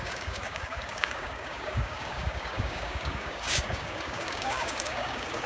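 Shallow rocky stream flowing over stones, a steady babbling rush of water, with frequent low rumbles on the microphone.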